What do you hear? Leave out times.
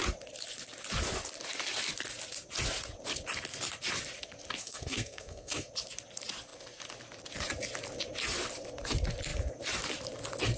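Glossy slime being kneaded and stretched by hand as another slime is mixed in, giving dense, irregular sticky pops and clicks.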